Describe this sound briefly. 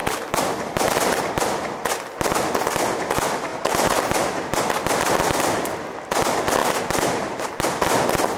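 Consumer firework cake (multi-shot box) firing shot after shot from the ground, its aerial bursts popping and crackling in a dense, near-continuous string.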